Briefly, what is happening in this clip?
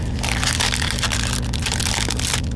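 Clear plastic sleeve crinkling as a sticker sheet is slid out of it: scattered faint crackles over a low steady hum.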